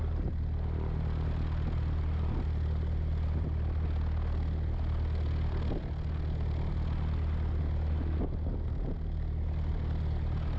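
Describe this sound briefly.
Piper Cherokee's piston engine and propeller running steadily, a low hum under a constant rush of air noise, picked up by a camera on the tail stabilator.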